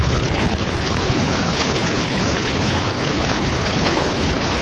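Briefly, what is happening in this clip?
Steady wind rushing over the microphone of a moving motorcycle, mixed with the bike's running noise.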